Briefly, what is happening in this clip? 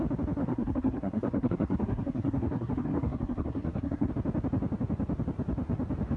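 An engine running steadily at an even speed, with no change in pitch or loudness.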